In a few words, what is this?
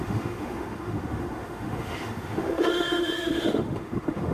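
vehicle horn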